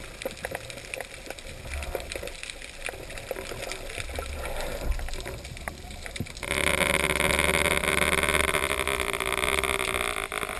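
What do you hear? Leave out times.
Underwater sound picked up through a GoPro's waterproof housing while diving: a muffled low rumble of moving water with scattered faint clicks.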